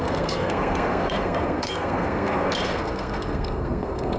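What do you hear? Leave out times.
Steel lifting chain clinking as Grade 10 chain sling legs are handled and hooked up: scattered sharp metallic clinks, some ringing briefly, over a steady background noise.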